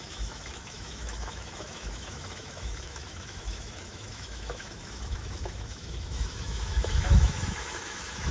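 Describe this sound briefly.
Fish deep-frying in hot oil in an outdoor propane fryer pot: a steady sizzle.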